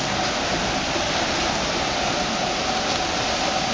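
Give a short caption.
Heavy rain pouring down on a wet street, a loud steady hiss of downpour that does not let up.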